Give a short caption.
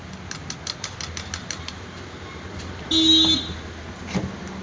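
Steady rumble of road traffic with two short horn toots.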